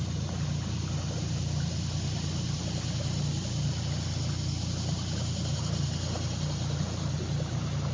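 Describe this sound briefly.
Mercury outboard motor on a small skiff running steadily at low speed: a constant low drone that does not rise or fall.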